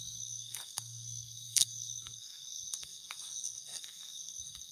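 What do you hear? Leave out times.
Night insect chorus of crickets: a steady high-pitched trill with a regular pulsing chirp on top, over faint rustling of steps through dry leaves and undergrowth.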